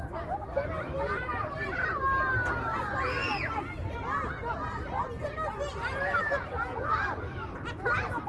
Kilburn Grange Park, Kilburn, London - Kilburn Grange Park playground
Kids playing after school.
19°C
16 km/hr 230
Greater London, England, United Kingdom, 30 March, ~16:00